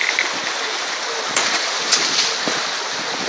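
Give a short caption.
Wind and sea rushing past a sailing yacht under way. About five sharp clicks and knocks come over it, from handling the orange smoke signal canister as it is set off.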